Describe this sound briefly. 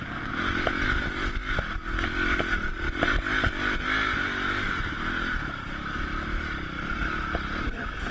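Enduro dirt bike engine running, its note rising and falling with the throttle. Knocks and rattles from the bike jolting over a rough woodland trail run through it.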